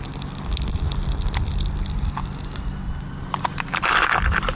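Liquid pouring from a plastic parts tray and splattering onto grass. About three and a half seconds in, a burst of clinking and rattling follows: the small metal parts of a Stanley Bedrock No. 608 plane (screws, rod, brass adjuster nut) shifting in the plastic tray. The rattling is the loudest part.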